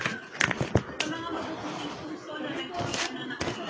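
A sheet of white paper being folded and creased by hand against a tabletop. There are a few sharp crackles and taps in the first second or so, and more around three seconds in.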